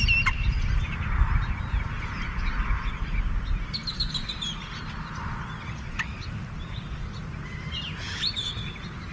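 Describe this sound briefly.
Birds chirping and calling in short, scattered notes over a low steady rumble.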